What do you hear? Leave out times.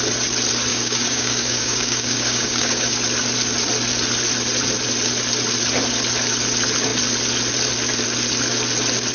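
Top-loading washing machine filling its empty tub: a steady stream of water pouring from the fill spout into the tub, with a steady low hum underneath.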